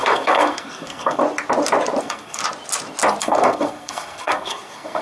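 Thin aluminium foil oven liner crinkling and crackling in the hands as the jagged torn bits around its drilled holes are picked and pulled off, in short, irregular crackles.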